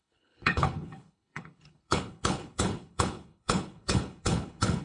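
Ball-peen hammer gently tapping a socket set on the main bearing of a heated magnesium Husqvarna 394XP crankcase half: one knock about a second in, then a steady run of light taps about two to three a second. The bearing is not moving, a sign the case is not yet hot enough to let it go.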